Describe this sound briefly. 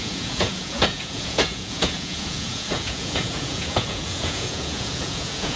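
Steam-hauled passenger train running, heard from a carriage window.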